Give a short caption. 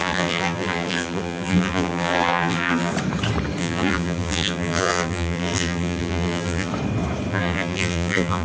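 A person eating by hand close to the microphone: chewing and biting food.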